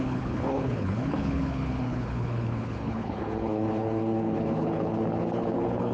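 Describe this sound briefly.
Kawasaki Z900's inline-four engine running under way, heard from the rider's seat.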